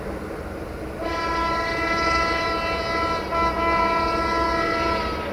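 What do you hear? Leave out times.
LDE1250 (040-DF) diesel-electric locomotive's horn sounding two long blasts, one right after the other, over the steady low rumble of the locomotive's diesel engine as it approaches with a freight train.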